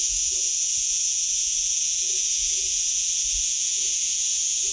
Pocinho, Portugal - Cigarras no Pocinho
O som de centenas de cigarras na are do Pocinho. Mapa Sonoro do Rio Douro. Hundreds of cicadas near Pocinho, Portugal. Douro River Sound Map
Vila Nova de Foz Côa, Portugal, 12 August 2010, 10:00